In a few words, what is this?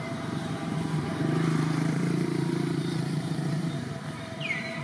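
vehicle engine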